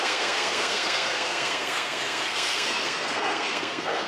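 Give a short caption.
Autorack cars of a freight train rolling past on the rails, steady wheel noise.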